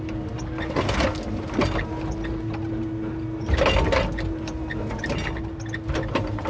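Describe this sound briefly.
Timber truck's hydraulic loader crane at work: a steady hum from the running engine and hydraulic pump, with scattered knocks and clunks from the crane and grapple among the logs.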